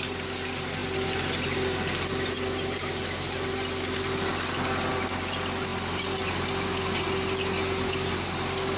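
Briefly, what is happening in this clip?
UTB 650 tractor's diesel engine running steadily under load as it pulls a six-row fertilising cultivator, a constant hum with an even mechanical noise over it.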